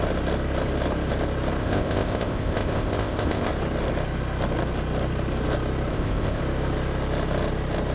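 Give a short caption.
Scooter engine running under way, its note steady for most of the time.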